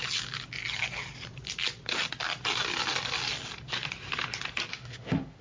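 Protective wrap being peeled and torn off a square power adapter, a scratchy, crinkly tearing with small handling clicks. A single sharp knock near the end as the laptop is handled.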